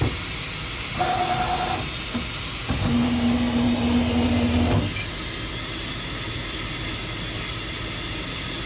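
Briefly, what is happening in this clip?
Flatbed cutting plotter at work cutting film.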